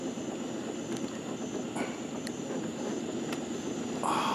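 Steady low engine drone, consistent with an idling boat motor, with a few sharp clicks. About four seconds in, a louder higher-pitched tone with overtones begins.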